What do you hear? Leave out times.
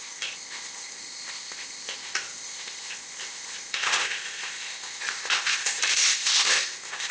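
Thin, crisp flatbreads cracking and crunching as pieces are snapped off a stack by hand and eaten, a dense run of sharp, brittle cracks.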